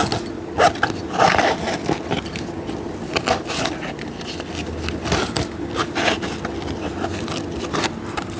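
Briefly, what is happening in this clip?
A street cobbler's hand tools scraping, tapping and clicking against a shoe in short, irregular strokes, over a faint steady hum.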